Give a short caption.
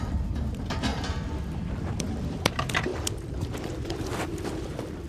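Camp cookware and utensils being handled, giving a scatter of sharp clinks and knocks.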